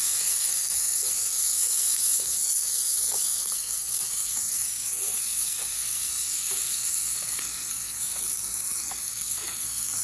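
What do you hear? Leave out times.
Fish fillets and zucchini slices sizzling on a charcoal-fired cast-iron grill grate, a steady high hiss, with a few light clicks of metal tongs against the grate.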